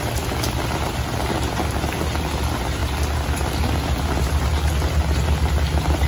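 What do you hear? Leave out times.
Steady rain falling on a swimming pool's water and the surrounding concrete deck.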